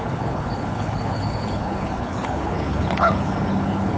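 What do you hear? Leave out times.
Canada goose giving a few short, single honks.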